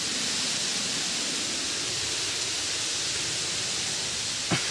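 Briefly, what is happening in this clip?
Steady rushing of a waterfall, an even hiss that holds at one level throughout.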